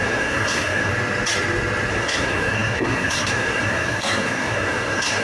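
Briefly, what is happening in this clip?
Scattered light clicks and knocks of cookware, such as a pan and its glass lid being handled on the stove.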